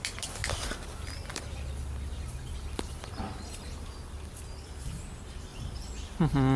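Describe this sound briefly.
Footsteps and scuffs on a leaf-strewn path.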